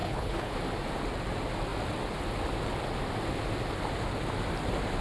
種瓜坑溪, 埔里鎮成功里 - Stream
Stream sound
Binaural recordings
Sony PCM D100+ Soundman OKM II
Puli Township, Nantou County, Taiwan, 19 April